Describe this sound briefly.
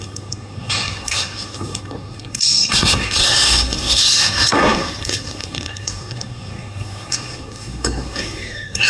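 A metal fork clinking and scraping against a ceramic plate many times at uneven intervals, with chewing in between.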